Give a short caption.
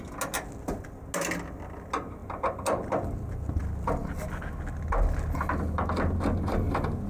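Hand screwdriver working a small screw in an aluminium bracket inside a tape-library rack: irregular clicks and scrapes of the tool and metal parts.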